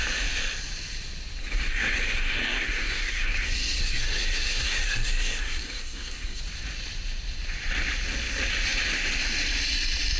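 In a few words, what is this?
snow sliding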